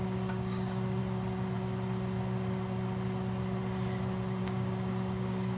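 A steady low electric hum from a running appliance, with a few faint clicks.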